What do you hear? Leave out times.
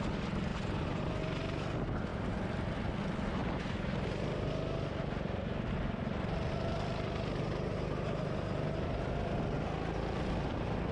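Go-kart engine running hard at speed, heard from on board, its pitch slowly rising and falling as the kart accelerates and slows through the track's corners, over a constant rush of noise.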